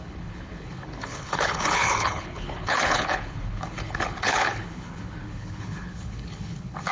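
Hard plastic clacks and knocks from a toy jeep being handled: two sharp knocks in the middle and a quick run of clicks near the end.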